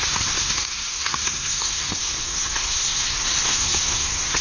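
Oil sizzling steadily in a frying pan over a wood fire as the sambal ingredients fry. Scattered small pops come through, and a wooden spatula stirs the pan near the end.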